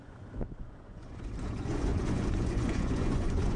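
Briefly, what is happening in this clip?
A four-wheel drive's engine and tyres rumbling steadily on a rough unsealed track, heard from inside the cabin.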